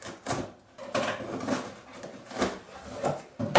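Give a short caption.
Cardboard box being opened by hand: packing tape slit and torn, and the flaps pulled back, making a run of irregular scraping and crackling sounds.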